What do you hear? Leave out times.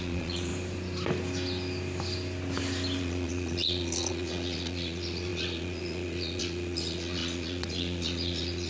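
Small birds chirping busily over a steady low hum.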